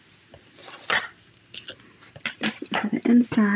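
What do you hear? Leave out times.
Plastic clicks and clatter from handling a clear-stamp case and its stamps.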